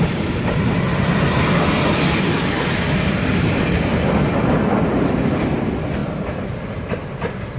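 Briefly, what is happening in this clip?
Freight train boxcars rolling past close, a loud rumbling rush with the clickety-clack of wheels over the rails.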